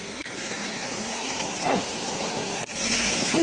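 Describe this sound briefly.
Steady rushing of a flowing mountain stream.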